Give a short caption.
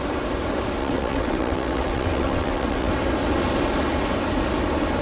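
Steady outdoor waterside ambience: a continuous low rumble with a rushing hiss over it, and no distinct events.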